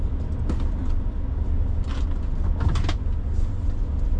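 Steady low engine rumble on a ferry car deck, heard from inside a van's cab, with a few short rattles and clicks about two and three seconds in.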